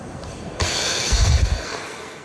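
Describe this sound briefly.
A man's long, heavy breath out through the nose and mouth, a tired sigh from someone stiff and aching as he stretches.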